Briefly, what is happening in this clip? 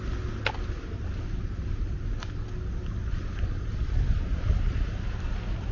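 Wind rumbling on the microphone over a steady outdoor hiss, with two sharp clicks.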